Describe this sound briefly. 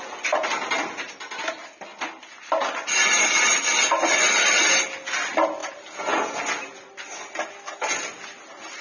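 Metal plastering tools scraping and clinking on wet wall putty.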